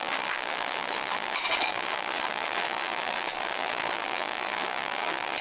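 Heavy rain pouring down, a loud steady hiss, with a few faint clicks.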